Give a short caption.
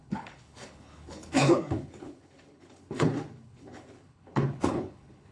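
A heavy granite-composite sink knocking and scraping as it is lifted, carried and stood against a wall. There are four separate bumps, the first two drawn-out scrapes and the last two short knocks.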